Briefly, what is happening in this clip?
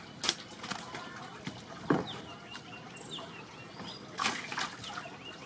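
A wet nylon fishing net and freshly caught fish being handled: irregular sharp slaps, flaps and rustles as the fish are picked out of the mesh. Small birds chirp faintly now and then.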